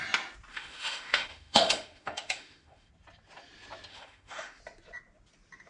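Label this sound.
hand tools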